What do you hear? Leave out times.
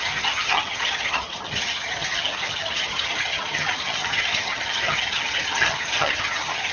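Bathtub faucet running steadily, water splashing into a shallow tub and flowing toward the open drain.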